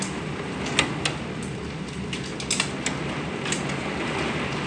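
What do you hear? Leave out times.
Hailstones striking the window in irregular sharp ticks over a steady rush of heavy rain.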